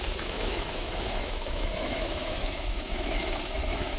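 Stone hand quern turning, its upper millstone grinding grain against the lower stone with a steady gritty rasp.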